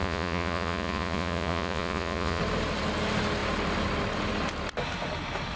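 Diesel engine of a bitumen distributor truck running steadily, a continuous hum under a broad hiss, as the truck lays hot asphalt binder. About five seconds in, the sound cuts abruptly to a quieter engine sound.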